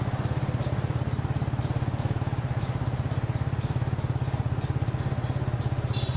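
A vehicle engine running steadily at low speed close by, with a fast, even throb.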